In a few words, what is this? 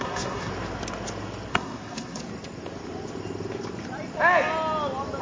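voice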